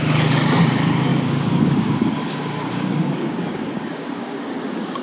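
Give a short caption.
Motor scooter passing close by.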